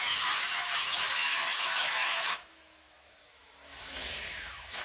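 Angle grinder with a wire cup brush scouring the surface of pressed-tin ceiling tiles, cleaning the old metal up to a shine: a loud, steady grinding hiss that cuts off about two and a half seconds in. The motor then winds down with a faint falling whine, and a brief swell of noise follows about a second before the end.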